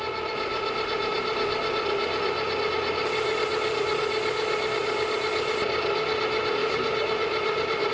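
Engine lathe running steadily with a constant gear whine, turning the shank of a titanium bolt. A higher hiss joins in for a couple of seconds around the middle.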